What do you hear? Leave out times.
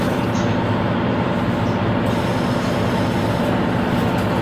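Mercedes-Benz Citaro C2 city bus engine idling steadily while the bus stands still, heard from just behind it.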